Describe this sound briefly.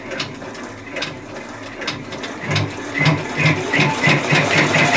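A Brother Entrepreneur Pro X (PR1055X) 10-needle embroidery machine starting to stitch. A few sparse clicks come first.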